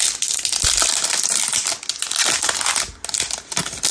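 Plastic wrapper of a pack of baseball trading cards crinkling and tearing as it is torn open by hand, a dense run of irregular crackles.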